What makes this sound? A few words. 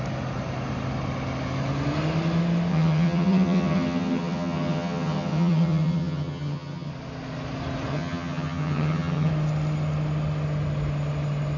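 tractor engine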